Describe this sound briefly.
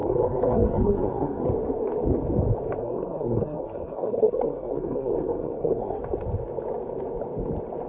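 A boat under way: a steady engine drone with water churning and splashing along the hull.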